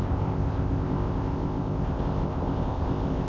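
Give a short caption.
A car driving along a paved road: steady engine and tyre noise with a deep rumble, even throughout.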